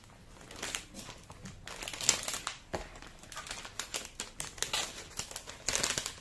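Scratch-art kit packaging, stencils and sheets crinkling and rustling as they are handled and slid back into the pack, in irregular bursts of small crackles, busiest near the middle and toward the end.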